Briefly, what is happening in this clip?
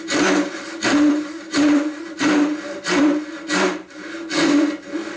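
Hishiki Japanese rip saw cutting down a dovetail pin line in an oak board.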